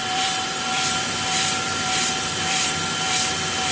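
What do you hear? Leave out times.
Rotary grinding machine running with coolant pouring onto its spinning disc.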